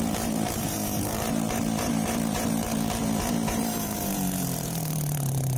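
Motorcycle engine held at high revs with a rapid stuttering pulse. From about four seconds in, the revs slowly fall away.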